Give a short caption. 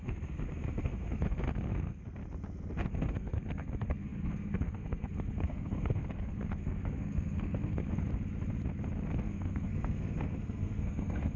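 Cruiser motorcycle engine running steadily at road speed, with wind buffeting the microphone.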